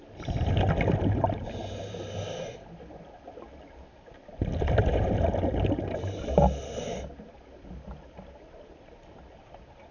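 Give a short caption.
Scuba diver breathing through a regulator underwater.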